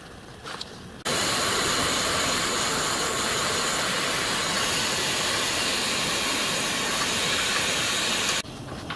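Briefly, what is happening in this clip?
Small metal clicks and taps as a hex key and fittings are worked loose on a model locomotive boiler's backhead.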